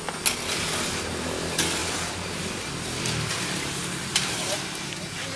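Building-site noise: a motor runs steadily with a low hum, while a few sharp knocks ring out as cement render is levelled on a wall.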